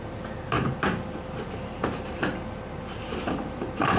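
Light plastic knocks and clicks from calcium reactor parts being handled, with a louder knock near the end as the plastic lid is set onto the acrylic reaction chamber.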